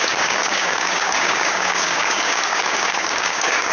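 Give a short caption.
A large audience applauding steadily, a dense sustained patter of many hands clapping at once.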